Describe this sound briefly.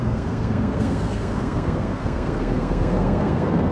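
Lamborghini Huracán's V10 engine driving off through city traffic, over steady road traffic noise.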